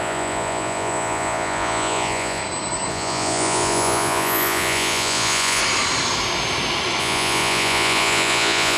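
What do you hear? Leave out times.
Steady machine noise.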